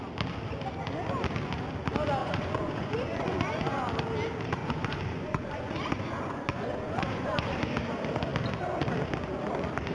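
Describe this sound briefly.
Sports hall din of many children's voices chattering and calling, mixed with volleyballs repeatedly bouncing on the floor and being struck.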